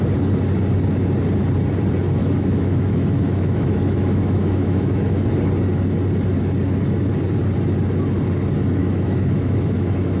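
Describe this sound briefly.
Steady cabin drone of an Embraer 190 jet airliner in flight: a low hum from the twin CF34 turbofan engines under a loud rush of airflow.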